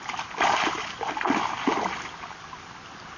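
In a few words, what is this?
water splash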